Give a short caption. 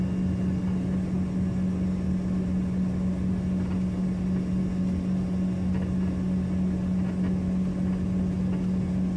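Steady drone of an Embraer ERJ-145's two rear-mounted Rolls-Royce AE 3007 turbofans near idle as the jet taxis, heard inside the cabin, with a strong steady low hum running through it.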